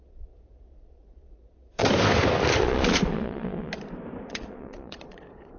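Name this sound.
shotgun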